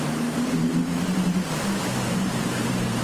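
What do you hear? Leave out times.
Twin Yanmar diesel engines of an aluminum jet boat running hard through river rapids, over the rush of whitewater. The engine note shifts a few times and climbs.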